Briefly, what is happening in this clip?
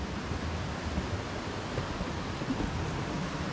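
Steady rushing of a mountain stream's flowing water, an even noise without a break.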